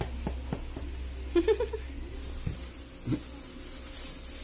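Thin plastic bag rustling and crinkling as passion fruit are handled in it, with a few light clicks in the first second and a short voice sound partway through.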